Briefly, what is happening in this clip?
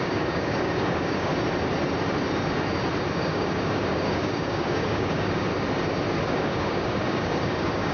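Steady, loud in-flight noise of an MC-130J Commando II tanker's four turboprop engines and propellers, mixed with wind rushing through the open cargo ramp, heard from inside the hold.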